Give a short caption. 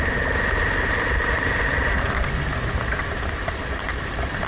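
Enduro motorcycle engine running at low speed while riding over snow, with a steady low rumble.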